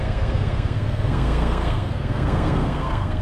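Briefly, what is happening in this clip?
Wind buffeting the microphone of a camera on a moving bike.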